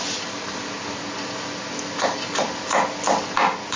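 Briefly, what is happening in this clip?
Kitchen knife finely chopping garlic on a wooden cutting board.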